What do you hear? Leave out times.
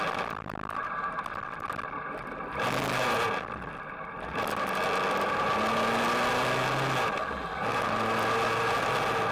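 Sport motorcycle engine under way with heavy wind noise on the microphone, its pitch rising and falling through the gears.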